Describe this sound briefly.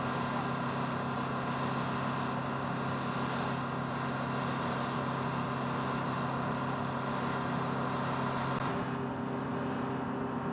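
Steady mechanical drone of running machinery, with several held tones over a hiss.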